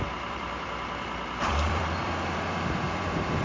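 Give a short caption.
The six-cylinder turbo diesel of a 1969 International Harvester 1256 tractor running and being revved.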